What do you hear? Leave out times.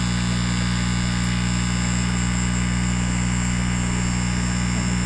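A steady, unchanging low hum with a thin high whine above it, holding at one level throughout. Faint snatches of voices come through now and then.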